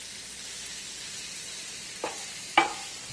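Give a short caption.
Shrimp sizzling in a hot frying pan, with the tap and scrape of a spatula against the pan several times as the pieces are turned over.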